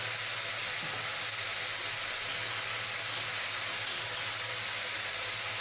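Sliced onions frying in hot oil in a wok, a steady sizzle with a few faint crackles.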